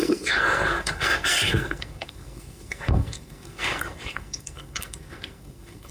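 A person chewing a mouthful of burnt stir-fried shredded potato close to the microphone, in short bursts, then a single low thump about three seconds in.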